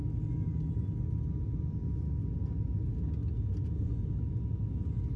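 Steady low rumble of airliner cabin noise, engine and airflow, with a faint steady whine held on one pitch.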